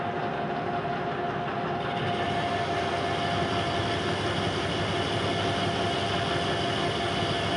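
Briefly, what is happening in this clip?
Metal lathe running, its spindle spinning a 4-inch ductile iron bar, with a steady whine from the drive.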